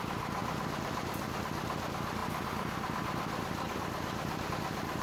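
An engine running steadily at idle, a fast even low pulsing with a faint steady tone above it.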